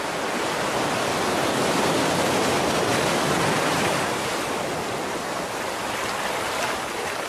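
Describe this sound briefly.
Ocean surf.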